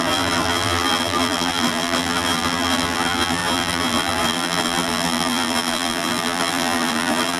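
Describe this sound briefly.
Metal lathe turning a hard steel bar, the cutting tool stripping the bar's outer skin: a steady mechanical running noise with high, steady whining tones from the cut.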